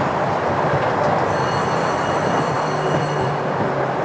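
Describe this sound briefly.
Konstal 105Na tram running along street track, heard from inside the car as a steady rumble of wheels and running gear.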